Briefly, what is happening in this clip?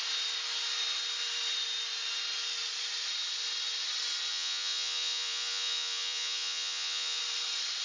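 Electric drill spinning a buffing pad against a headlight lens, running steadily with a high whine. It is buffing the lens with polishing compound in a headlight restoration.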